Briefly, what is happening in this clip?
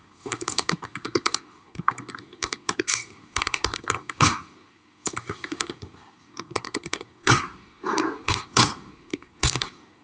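Typing on a computer keyboard: irregular runs of keystrokes.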